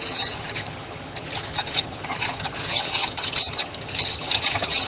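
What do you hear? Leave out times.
Raffia ribbon rustling and crinkling as it is pulled through and tied into a knot around a paper card, an irregular scratchy rustle with small clicks.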